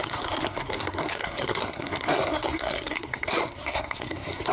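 Clear plastic bait bags crinkling and rustling as they are handled, with many small crackles, over a low steady rumble.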